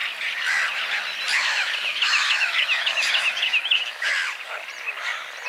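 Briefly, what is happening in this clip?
Dense wetland chorus of croaking frogs mixed with bird chirps and calls, many voices overlapping throughout, with recurring runs of rapid trilled notes.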